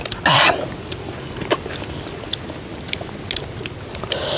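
Close mouth sounds of someone eating tamarind dipped in chili: chewing with scattered sharp clicks, a short noisy rush about half a second in and a longer one building near the end.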